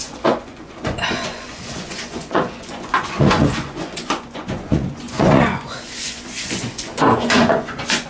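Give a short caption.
Irregular knocks, bumps and scraping of a large cardboard-covered flat-screen TV being handled and set against a wall mount, with several sharper clicks and a few longer scrapes.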